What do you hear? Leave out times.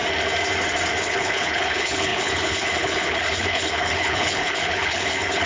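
Small drum concrete mixer running steadily while mixing mortar of sand, water and cement; its motor and turning drum give an even mechanical running sound with a few constant tones.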